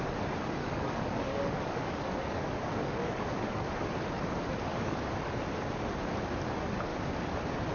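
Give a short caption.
A fast mountain river rushing over rocks: a steady, even rush of water.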